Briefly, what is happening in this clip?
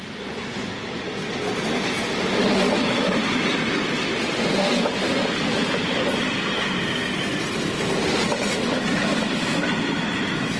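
BLS push-pull passenger train rolling slowly through station points, its wheels clattering over the switches and rail joints with some flange squeal.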